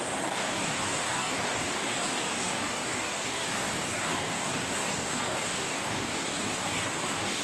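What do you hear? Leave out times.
Steady rushing of a waterfall and cascading mountain stream in a narrow rock gorge.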